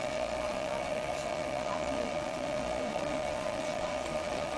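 Steady electrical hum with a constant high whine from the running amplifier test bench and its bench power supply, with one small click just after the start.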